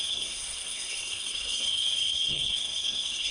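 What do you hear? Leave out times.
Forest insect chorus: a steady high-pitched trill.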